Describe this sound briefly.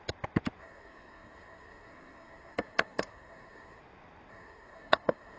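Typing on a computer keyboard.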